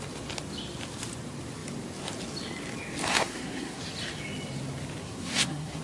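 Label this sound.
ambience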